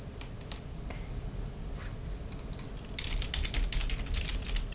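Typing on a computer keyboard: a few scattered keystrokes, then a quick run of keystrokes from about three seconds in, over a steady low hum.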